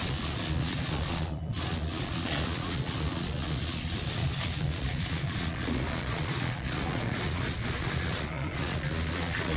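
Paint roller on an extension pole rolling up and down drywall, laying off fresh paint: a continuous rhythmic rubbing swish with each stroke.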